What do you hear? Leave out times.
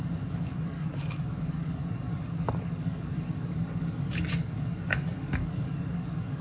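Table knife scraping pâté across crisp cracker bread, with a few short scrapes and light taps over a steady low background hum.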